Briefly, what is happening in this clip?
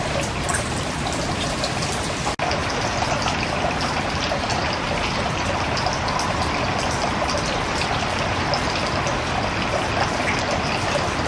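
Steady rain falling on wet gravel and puddles, with many small drop ticks, and rainwater running from a roof downspout.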